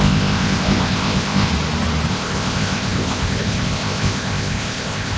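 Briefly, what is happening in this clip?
Thermal spring water cascading over an iron-stained stone ledge beneath a stone arch.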